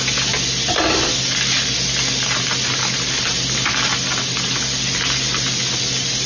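Plastic meat packaging crinkling and crackling as a steak is pulled out of it, with one sharp crackle about a second in, over the steady rush of a cold kitchen tap running.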